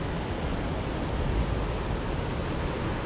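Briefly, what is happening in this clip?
Ocean surf washing on a beach, a steady rush, with wind buffeting the microphone.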